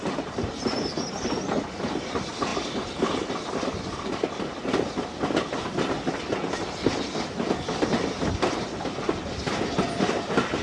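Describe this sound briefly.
Steam locomotive running, heard from the side of its cab, with wheels clattering over rail joints and the steady noise of the moving train.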